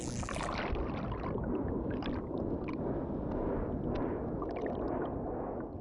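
Churning surf heard from underwater: a muffled, rumbling rush of turbulent water with the high sounds cut off, and scattered bubble pops and crackles. A short low thump comes about a second in.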